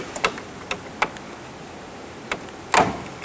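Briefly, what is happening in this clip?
Plastic push-button retaining clips across the top of a car grille being pried up and popped out with a forked trim tool: a run of sharp plastic clicks and snaps.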